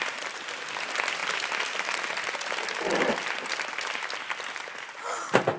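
Studio audience applauding. It dies away about five and a half seconds in.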